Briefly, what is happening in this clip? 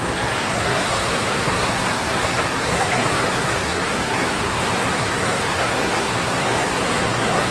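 Large dancing water fountain's jets splashing down into its pool: a steady rush of falling water.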